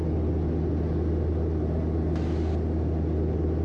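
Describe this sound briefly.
Piper Cherokee 180's four-cylinder Lycoming engine and propeller droning steadily in flight, heard from inside the cabin.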